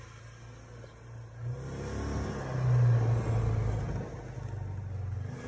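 Polaris side-by-side utility vehicle's engine running, then rising in pitch and getting louder about one and a half seconds in as the vehicle pulls away.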